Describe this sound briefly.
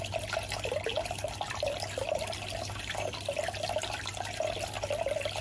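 Steady trickle of running water, even and unbroken, with a faint low hum underneath.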